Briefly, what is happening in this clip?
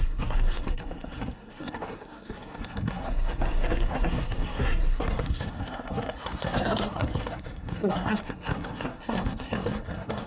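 Mountain bike riding down a rocky dirt downhill trail, with tyres, chain and suspension rattling and clattering constantly over rocks, under wind rushing on the bike-mounted camera's microphone.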